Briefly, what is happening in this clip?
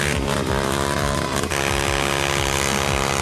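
Sport quad bike (ATV) engine revving in uneven bursts.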